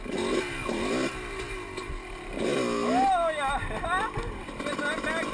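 Two-stroke dirt bike engine revving in repeated bursts, its pitch rising and falling, as the rider pulls the front end up into a wheelie. The loudest rev comes about halfway through.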